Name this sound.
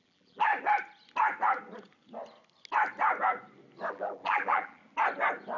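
dog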